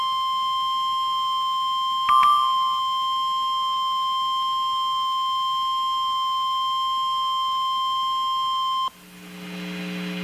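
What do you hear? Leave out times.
Emergency Alert System activation on NOAA Weather Radio.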